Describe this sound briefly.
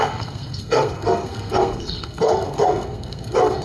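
Repeated short calls from a larger animal, in small groups of two or three.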